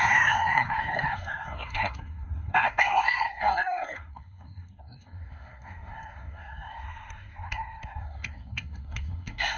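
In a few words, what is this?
rooster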